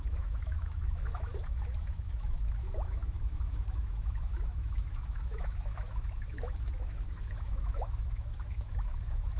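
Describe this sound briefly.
Small river flowing: water trickling and gurgling with many small bubbling sounds over a steady low rumble.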